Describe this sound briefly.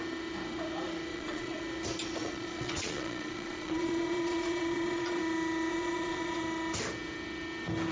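Automatic multi-nozzle liquid filling machine running: a steady motor hum.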